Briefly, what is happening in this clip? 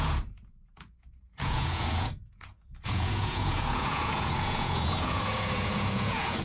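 Cordless drill boring through a wooden stud with a long bit, its motor whining under load.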